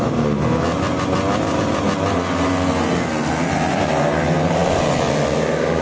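Several 220 cc four-stroke racing motorcycles at full throttle, their engine notes overlapping and rising and falling in pitch as they accelerate and change gear.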